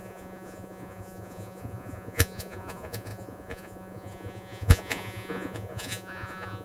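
Small screwdriver clicking and scraping against a screw in the metal frame of a 1938 Western Electric 5H rotary dial: a handful of sharp metallic clicks, the loudest about two-thirds of the way through, over a steady low background hum.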